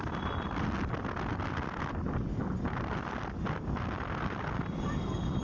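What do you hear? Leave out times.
Wind buffeting the microphone on a moving motorbike, mixed with the low rumble of the engine and tyres.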